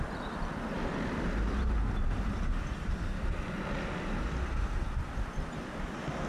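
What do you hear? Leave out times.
Steady rumbling hum of a suspended skateboard obstacle rolling along a steel cable, with a heavy low surge just as it sets off and two more low surges later on.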